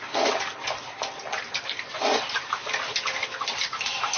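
Close-up eating sounds from a mouthful of spicy tteokbokki: wet chewing and smacking clicks, with two short puffs, about half a second and two seconds in.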